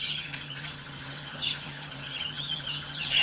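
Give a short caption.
Birds chirping and calling in the bush, with a few louder short calls standing out, over a steady low hum.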